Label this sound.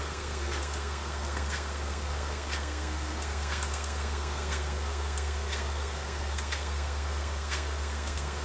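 computer mouse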